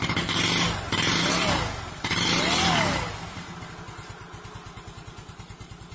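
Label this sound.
motorcycle engine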